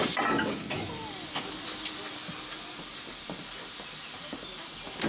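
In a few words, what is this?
steam locomotive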